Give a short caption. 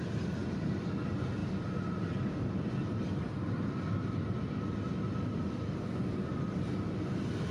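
Steady low rumble of driving, heard from inside a car close behind a diesel intercity bus: the bus's engine and exhaust together with the car's own road noise.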